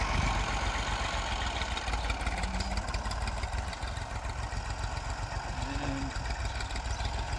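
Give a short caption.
Farm tractor's diesel engine running steadily under load as it pulls a tine cultivator through the soil between crop rows.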